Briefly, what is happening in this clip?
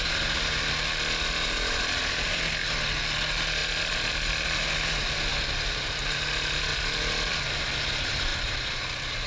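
Husqvarna 701 Enduro's single-cylinder engine riding off-road.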